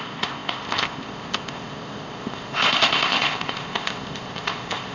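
Airsoft electric gun firing one short full-auto burst of about ten rapid shots, about fourteen a second, a little past halfway through.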